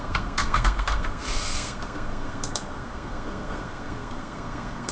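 Typing on a computer keyboard: a quick run of keystrokes in the first second and a half, then a short rustle and a few scattered clicks.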